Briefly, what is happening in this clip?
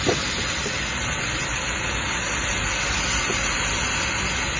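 Marinated pork chops sizzling on a hot indoor grill plate: a steady hiss.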